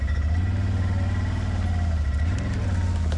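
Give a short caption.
ODES 650 ATV engine running at low speed under load.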